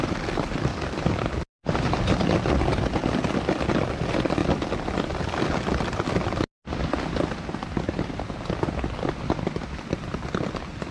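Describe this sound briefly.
Steady rain pattering on a camping tarp overhead, a dense hiss full of fine drop ticks.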